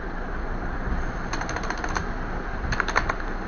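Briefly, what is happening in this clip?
Computer keyboard keys pressed in short groups of one to five clicks with pauses between, deleting characters from a typed email address, over a steady background hiss.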